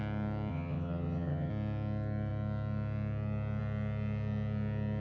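The cruise ship Celebrity Reflection's horn sounding one long, loud, steady low-pitched blast, rich in overtones.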